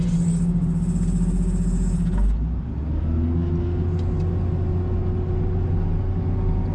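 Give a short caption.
Case 721E wheel loader's diesel engine running under load while pushing snow.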